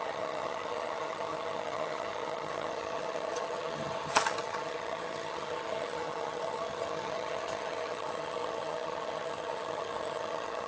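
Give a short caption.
Steady hum of a small electric fan.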